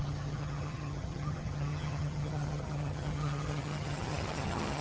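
Waves washing on a beach, with wind buffeting the microphone and a steady low hum underneath.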